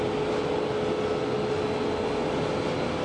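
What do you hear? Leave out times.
Machinery of a nonwoven needle-punching production line running steadily: a constant mechanical noise with a steady hum, no pauses or changes.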